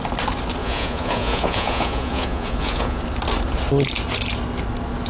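Adhesive vinyl decal film rustling and crinkling as the cut excess is peeled off its backing sheet and picked from the letters, with scattered light clicks and ticks and one sharper click.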